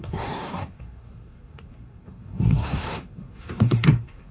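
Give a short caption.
Rotary cutter blade rolling through a sewn half-square triangle of quilting fabric along an acrylic ruler on a cutting mat, trimming it to size. There are three short scraping strokes.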